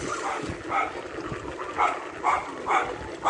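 A dog barking repeatedly, a string of short barks about two a second.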